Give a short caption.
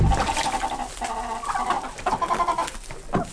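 Domestic hens clucking and calling.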